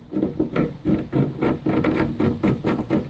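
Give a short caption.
Handling noise: rubbing, rustling and small clicks of hands working a tailgate-assist gas strut and its cable.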